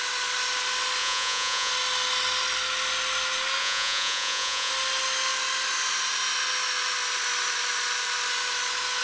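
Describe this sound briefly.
Handheld electric sander spinning a small abrasive pad on a mandrel against a spoke of a cast motorcycle wheel, a steady high whine with small dips in pitch, scuffing through the coating on the spoke.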